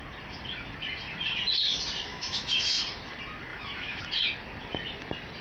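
A hummingbird giving faint, high, squeaky chirps in several short bouts. Two sharp clicks come about four and a half seconds in.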